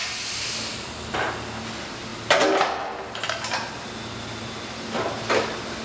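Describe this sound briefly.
Pedrick rotary compression bending machine at work on a steel truck-fender channel.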